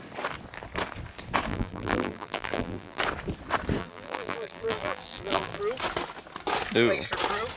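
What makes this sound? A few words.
footsteps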